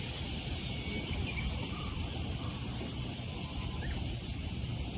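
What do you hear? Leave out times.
A faint, steady high-pitched insect chorus, over a low, even rumble of wind or distance.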